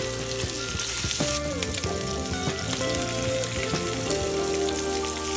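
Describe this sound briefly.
Beef strips sizzling as they fry in oil in a nonstick frying pan, stirred and turned over.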